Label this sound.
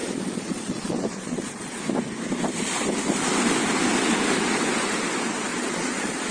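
sea waves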